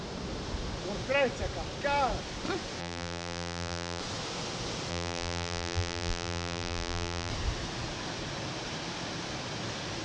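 Steady rushing of a small mountain waterfall cascading over granite into a pool. A person's voice is heard briefly about a second in.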